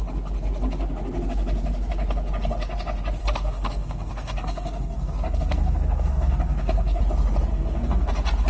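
A coin scraping the coating off a lottery scratch-off ticket in quick repeated strokes, over a steady low rumble.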